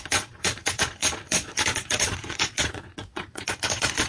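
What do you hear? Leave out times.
Two 3D-printed plastic Beyblade spinning tops clashing again and again in a plastic stadium.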